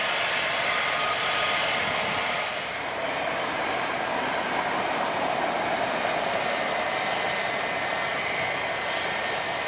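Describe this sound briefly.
Twin rear-mounted turbofan engines of a business jet running at low power as it taxis, a steady jet whine with a high-pitched ringing tone over the rush of engine noise.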